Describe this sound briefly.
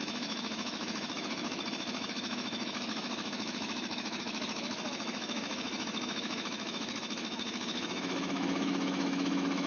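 Hitachi mini excavator's diesel engine running with a steady, dense clatter while the machine is worked onto a truck.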